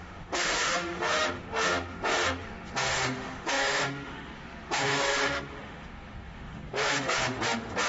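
A tuba section of four sousaphones playing a fanfare together: loud, short, repeated low brass blasts in a steady driving rhythm, with a few longer held notes around the middle and a quicker run of notes near the end.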